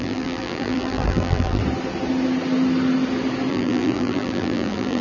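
Steady machine hum with a constant low tone, from industrial machinery running on a factory floor, with a brief low rumble about a second in.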